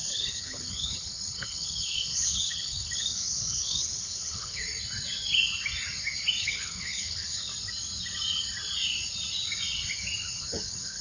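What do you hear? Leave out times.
Forest ambience: insects buzzing steadily at a high pitch, with birds chirping now and then.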